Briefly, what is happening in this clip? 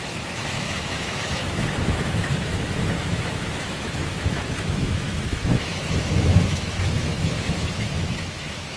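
A thunderstorm's heavy rain mixed with small hail falls steadily on a lawn.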